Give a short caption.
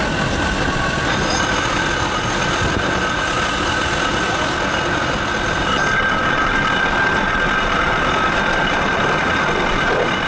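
Woodworking machinery in a match factory running with a continuous mechanical rattle and a steady whine.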